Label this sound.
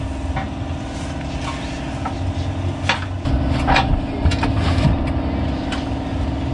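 pedal assembly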